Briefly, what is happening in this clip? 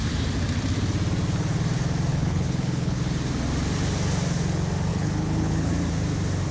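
Kawasaki KVF 750 Brute Force ATV's V-twin engine running steadily at low revs, the pitch rising and falling a little with the throttle while riding.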